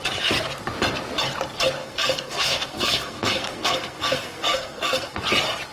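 Wire whisk stirring a thickening semolina-and-milk mixture in a metal pot: faint, even scraping strokes, about two to three a second.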